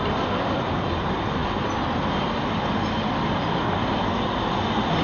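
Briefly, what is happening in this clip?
Manchester Metrolink M5000 electric tram approaching on a curved track.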